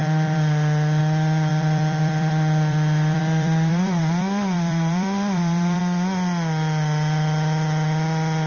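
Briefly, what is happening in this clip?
Huztl MS660-clone two-stroke chainsaw running near full throttle in a chainsaw mill, ripping lengthwise through a big cherry log.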